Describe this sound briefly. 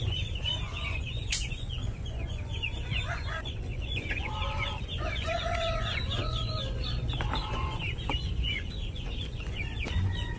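Many young chicks peeping continuously in quick high chirps.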